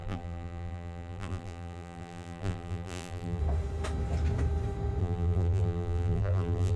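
Locomotive cab sounds: scattered clicks and knocks over a steady hum. From about three and a half seconds in, a low rumble swells as the shunting locomotive starts moving.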